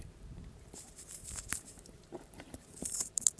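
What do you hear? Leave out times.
Close-miked biting and crunching of pieces of edible clay.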